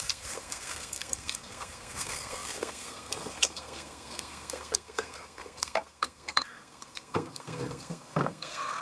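Close-up eating sounds: wet chewing of braised sea squirt, with many small clicks and pops, and metal tongs and chopsticks tapping and scraping on the serving plate. A few louder mouth sounds come near the end.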